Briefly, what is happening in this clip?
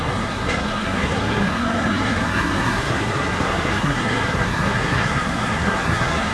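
LMS Black 5 steam locomotive 44871 and its train of teak coaches rolling slowly by, a steady rumble with a hiss over it.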